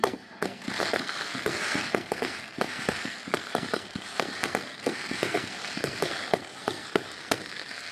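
Winda 'Need for Noise' 500 gram consumer firework cake firing a rapid string of shots, several sharp reports a second, over a continuous hiss.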